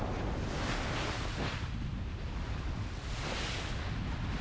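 Wind buffeting the microphone with a steady low rumble, over the rush of water along a sailing yacht's hull as it beats into the waves, swelling twice in hissing surges.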